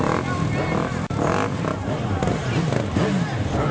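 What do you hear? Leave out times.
Motorcycle and ATV engines running at low revs, with many people's voices talking and calling out over them.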